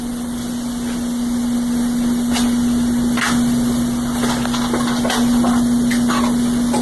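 A steady low electrical hum with faint, irregular ticks and clicks scattered over it from a few seconds in.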